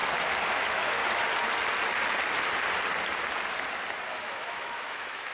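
A crowd applauding, the clapping fading out gradually over the last few seconds.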